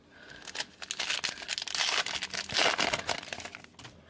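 A Topps trading-card pack's wrapper crinkling as it is torn open and the cards pulled out, loudest about three seconds in.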